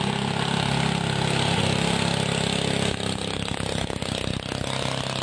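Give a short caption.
Klotok river boat's engine running loud and steady as the boat pushes upstream against the current, a low even drone that holds its pitch.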